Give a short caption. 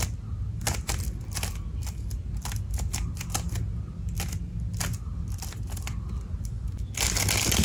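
A plastic 3x3 speed cube's layers clicking as they are turned by hand, in scattered quick turns.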